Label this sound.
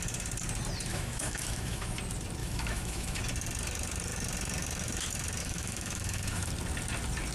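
rooster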